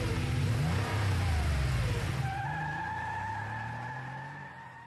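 Car engine revving, its pitch sweeping up and down. From about two and a half seconds in comes a high, steady tyre squeal, and the sound fades out near the end.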